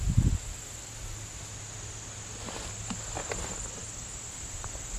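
Insects trilling in a steady high-pitched chorus. A brief low thump comes about half a second in, with a few faint rustles and ticks later.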